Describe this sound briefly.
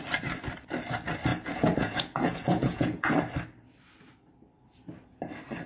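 Wooden pestle (tapoli) grinding fresh red and green pepper and onion against the ridged inside of an earthenware grinding bowl (asanka).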